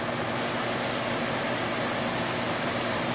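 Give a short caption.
Lampworking torch flame hissing steadily while glass is melted in it, with a faint low hum underneath.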